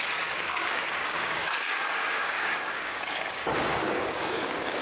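Hockey goalie's skates scraping and sliding on rink ice as he shuffles across the crease: a loud, continuous scraping hiss that steps up suddenly about three and a half seconds in.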